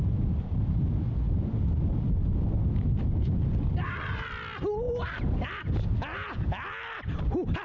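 Wind buffeting the microphone, a loud low rumble. About three and a half seconds in, a man lets out a long high yell and goes on shouting in short bursts.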